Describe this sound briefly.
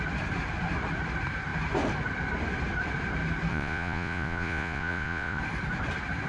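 Odakyu 3000 series electric train running, heard from behind the driver's cab.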